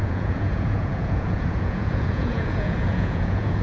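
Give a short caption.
Steady wind rush and rumble on the onboard camera's microphone as the Slingshot reverse-bungee capsule swings through the air.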